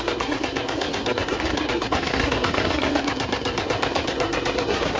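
Two water-cooled heavy machine guns in sustained rapid fire, one continuous stream of shots without a pause.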